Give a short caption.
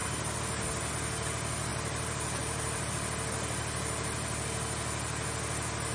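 Mobile car baler's engine and hydraulic system running steadily with a low hum and a regular pulsing tone, as its grapple crane handles scrap car bodies.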